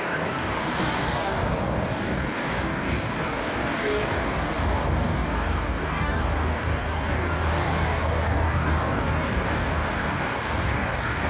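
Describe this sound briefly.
Road traffic on a multi-lane city road: a steady wash of passing cars and tyre noise.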